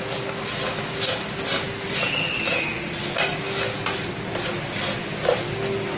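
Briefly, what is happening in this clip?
Sliced sausage frying in oil in a nonstick pan, with irregular crackles and pops, and a wooden spatula tapping and scraping against the pan as the pieces are stirred.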